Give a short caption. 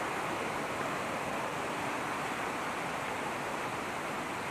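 Steady rush of flowing water, even and unbroken.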